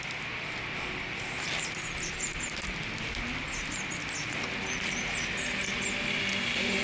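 Small clicks and taps of hand tools and fingers on a motorcycle handlebar lever being set and tightened, against quiet outdoor background with birds chirping; a vehicle noise starts to rise near the end.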